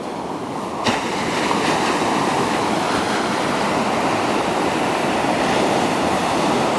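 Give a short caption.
Ocean surf breaking and washing up a sandy beach.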